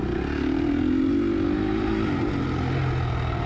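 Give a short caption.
Motocross bike engine running under throttle while riding, the revs rising and falling as the rider works the throttle.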